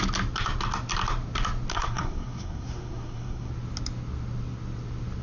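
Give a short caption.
Computer keyboard typing a short word.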